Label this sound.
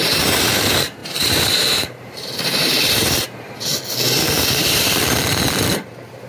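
wood lathe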